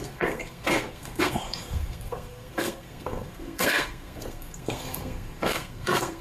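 Slotted metal spatula scraping and clacking against a nonstick frying pan while stirring a thick sauce, in irregular strokes, the loudest about halfway through.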